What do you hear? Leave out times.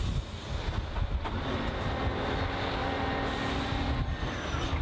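Scania R-series truck's diesel engine pulling away and accelerating.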